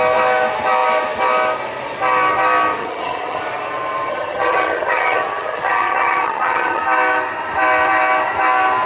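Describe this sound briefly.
HO scale model train's sound-equipped locomotive sounding its horn, a chord of several notes played through a small speaker in a long run of short blasts with brief pauses, over the faint running noise of the train on its track.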